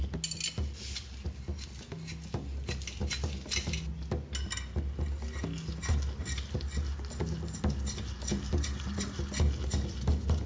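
Antique steel tailor's shears being reassembled by hand: light, irregular metal clicks and clinks as the blades are set together and the pivot bolt and nut are fitted.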